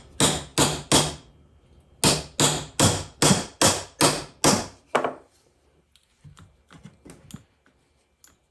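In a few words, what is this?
hand tool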